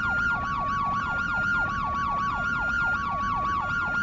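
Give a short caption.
European-style ambulance siren: a hi-lo two-tone alternating steadily between a higher and a lower pitch, with a rapid yelp warbling beneath it. Loud and unchanging throughout.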